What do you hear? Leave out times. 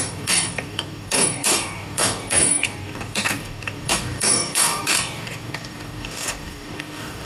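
Hammer striking a screwdriver held against a universal-joint bearing cap on a driveshaft, driving the bearing cup out of the yoke.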